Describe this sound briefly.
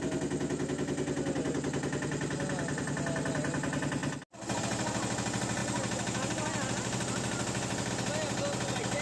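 Motorboat engine running steadily with a rapid, even chugging.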